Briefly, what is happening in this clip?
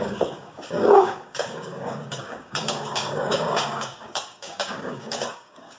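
Dogs barking in irregular bursts during rough play between greyhounds and a French bulldog.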